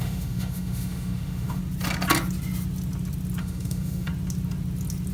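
A few light clicks and taps from plastic toilet fill valve parts being handled and fitted, with the sharpest click about two seconds in, over a steady low hum.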